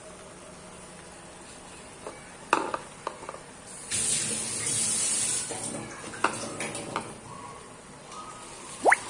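A brief rushing, hissing noise lasting about a second and a half, a few seconds in, among scattered light clicks and knocks, with a short rising squeak near the end.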